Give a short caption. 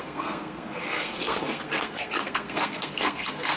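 Chopsticks clicking and scraping on a large griddle pan as leftover noodle bits are picked up, mixed with chewing and mouth sounds.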